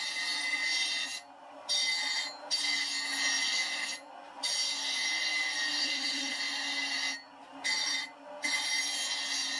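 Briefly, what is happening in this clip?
Bench grinder's abrasive wheel grinding a leaf-spring steel knife blank, a steady high-pitched hiss over the motor's hum.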